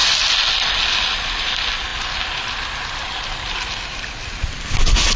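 Hiss of a drift trike's hard plastic rear wheels sliding on asphalt, slowly fading as it moves away. Loud thumps and knocks come in about four and a half seconds in.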